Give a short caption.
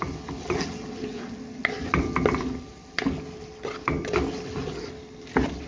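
A spoon stirring chunks of potato, okra, onion and conch in a metal pot, with irregular clicks and scrapes of the spoon against the pot over the sizzle of the food sautéing.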